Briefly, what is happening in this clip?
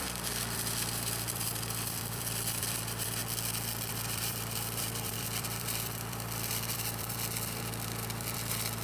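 An engine running steadily with an even hum.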